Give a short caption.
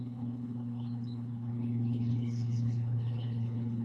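Steady low drone of an Airbus A400M's four turboprop engines and propellers passing overhead, with small birds chirping and warbling throughout.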